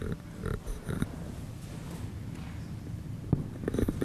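Low rumbling handling noise and scattered knocks from someone moving about near an open microphone, with a sharp thump about three and a half seconds in.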